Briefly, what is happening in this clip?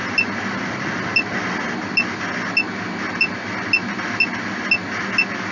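Ghost-hunting phone app playing a steady hiss of static.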